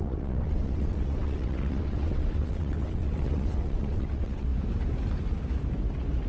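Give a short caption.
Volcanic lava-planet ambience: a steady, deep rumble with a fainter hiss above it and no distinct blasts.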